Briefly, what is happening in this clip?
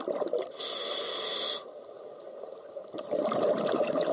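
Scuba diver breathing through a regulator underwater in a slow cycle: short hissing inhales through the demand valve alternate with longer rushes of exhaled bubbles. Five inhales and four bubble bursts.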